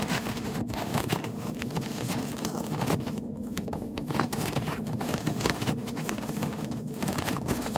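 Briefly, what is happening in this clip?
Paper dollar bills handled and counted by hand.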